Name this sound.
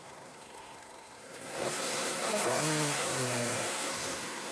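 car engine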